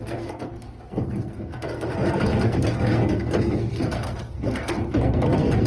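A thin wire and keys worked inside a door lock's keyhole to try to open it without the key: many small metallic scratches and clicks in quick, irregular succession.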